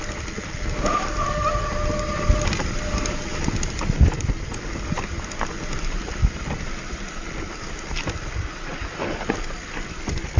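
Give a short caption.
Downhill mountain bike ridden fast over rough ground: wind on the microphone, and the bike rattling with frequent knocks and bangs.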